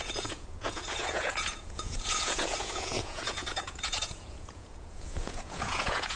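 Fingernails scratching and tapping across the ridges of a ribbed plastic cart tray for ASMR, in about five bouts of rapid clicking scrapes.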